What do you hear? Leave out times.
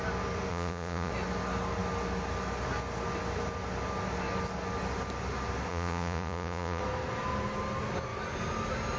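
Jet airliner engines heard from inside the cabin on the runway for takeoff.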